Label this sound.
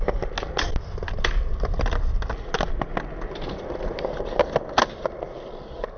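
skateboard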